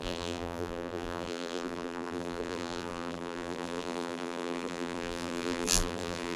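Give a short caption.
Small, shallow mountain creek flowing steadily over rocks and gravel, with a few brief clicks.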